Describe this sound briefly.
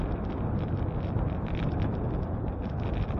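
Wind rushing over the microphone of a moving bicycle, a steady low rush.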